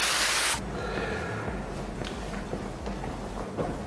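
Compressed-air spray gun spraying hydro-dip activator onto the film floating on the water: a steady hiss that cuts off abruptly under a second in.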